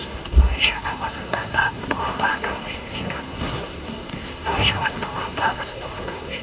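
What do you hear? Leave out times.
Hushed whispering by people keeping quiet, in several short runs.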